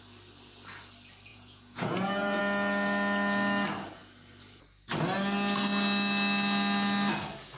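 Small electric pump motor in a homemade soda fountain, pumping cola into a glass. It runs twice, about two seconds each time, with a steady hum that winds up quickly at each start and then cuts off.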